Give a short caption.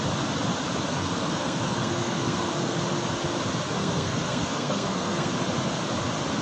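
Forest waterfall cascading over rock: a steady, even rush of falling water.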